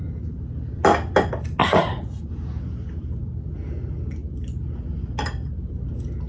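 A drinking glass set down on a table, making a quick cluster of sharp knocks and clinks about half a second in, followed a few seconds later by one lighter clink of a fork against the dishes.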